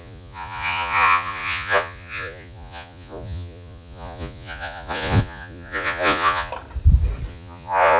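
Glass test tubes and a plastic test tube rack being handled on a bench: scattered light clattering and rustling, with one sharp click about four and a half seconds in and a dull low thump a couple of seconds later.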